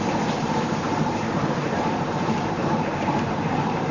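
A fishing boat's engine running with a steady, even drone, heard from inside the wheelhouse, with a faint steady whine on top.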